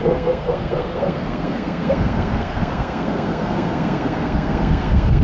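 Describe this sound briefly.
Wind buffeting the microphone in gusts over a steady rush of noise.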